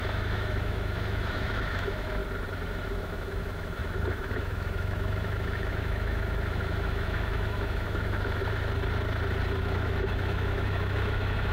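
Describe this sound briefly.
Motorcycle engine running steadily at low speed with a constant low rumble, and a few light knocks.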